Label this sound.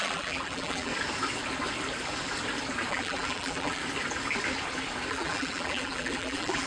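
fountain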